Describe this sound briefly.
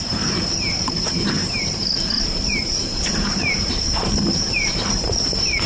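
Night insect chorus.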